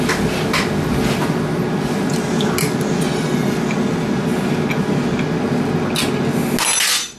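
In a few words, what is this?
spoon and bowl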